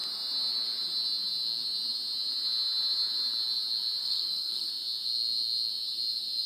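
A chorus of cicadas singing in the trees: a loud, steady, high-pitched electrical drone that never breaks.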